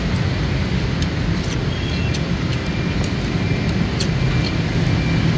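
Steady low background rumble, with a few light clicks and clinks scattered through.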